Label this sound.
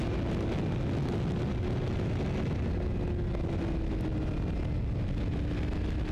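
motorcycle engine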